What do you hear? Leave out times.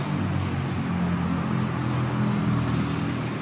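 Low hum of motor vehicle engines running.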